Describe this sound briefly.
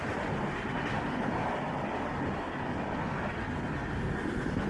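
Express passenger train hauled by a WAP-7 electric locomotive passing through at speed.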